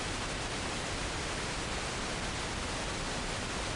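Steady hiss of recording noise from the microphone, even across the whole range, with a single short click near the end.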